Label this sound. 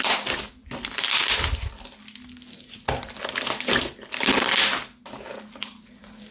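slime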